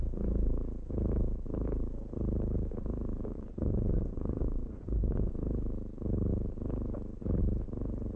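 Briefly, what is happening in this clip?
A kitten purring, a steady low rumble that swells and eases with each breath, with a few faint rustles of fabric.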